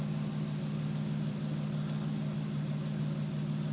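Toyota Supra twin-turbo straight-six idling steadily with an even hum, its ECU receiving ignition-feedback (IGF) signals from a home-made circuit instead of the factory igniter.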